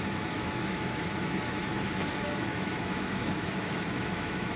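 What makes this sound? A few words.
room noise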